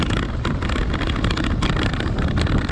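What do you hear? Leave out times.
Wind buffeting the microphone of a camera carried by a cyclist riding along: a steady, deep noise without clear tones.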